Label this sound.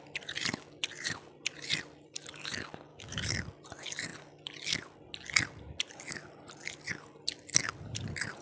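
chewing ice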